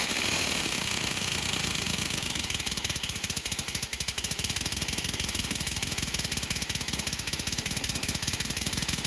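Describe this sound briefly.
A home-built three-cylinder compressed-air engine running steadily under load as it drives a lawnmower: a rapid pulsing of exhaust air with a continuous hiss.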